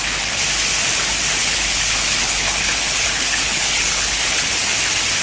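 Steady, even hiss of water, with no separate sounds standing out.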